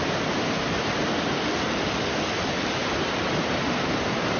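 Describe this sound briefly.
WashTec EasyWash gantry car wash at work on a car: water spraying and the rotating brushes washing it, a steady rushing hiss.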